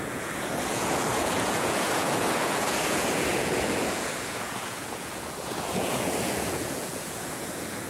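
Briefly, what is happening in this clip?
Ocean surf.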